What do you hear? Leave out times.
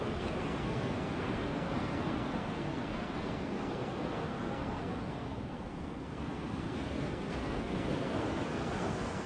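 Atlantic surf breaking and washing up over the sand at the water's edge: a steady rush of foam that swells and eases as each wave comes in and draws back.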